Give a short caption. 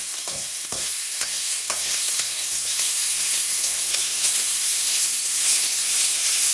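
Pork pieces sizzling as they are stir-fried over high heat in a pan: a steady frying hiss with frequent clicks and scrapes of the spatula against the pan.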